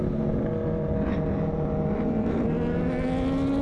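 Kawasaki sport-bike engines running at highway speed over a rush of wind, heard from the rider's seat. The engine notes climb slowly over the last second or two as the bikes pick up speed.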